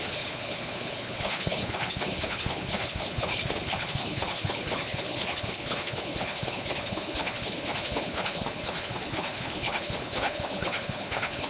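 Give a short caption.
Rongkuai (RKM) automatic 3–6 mm wire mesh panel welding machine running and welding: a dense run of clicks and crackle from the welding heads over a steady hum and hiss.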